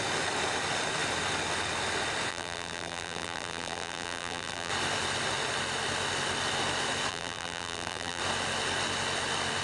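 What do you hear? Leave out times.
Small electric bowl chopper's motor running steadily under load, its blades blending chillies, garlic and stock into a smooth liquid purée.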